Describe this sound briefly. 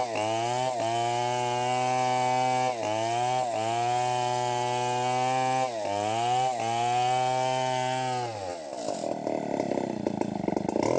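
Two-stroke Stihl chainsaw at full throttle cutting through a log.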